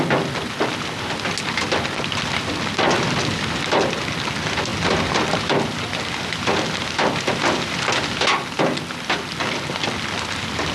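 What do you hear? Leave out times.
Outdoor storm wind and rain on a camcorder's microphone.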